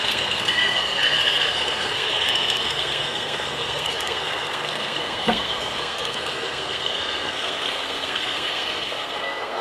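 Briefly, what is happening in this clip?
Model train rolling along the track, a steady rattle of small wheels on rails and running gear as bilevel passenger cars pass.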